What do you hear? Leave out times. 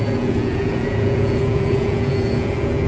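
CLAAS tractor's engine running steadily, heard from inside the cab: a low rumble with a steady hum over it.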